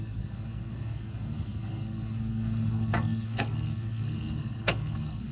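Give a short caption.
An engine running steadily at idle: a low, even hum that slowly swells and eases.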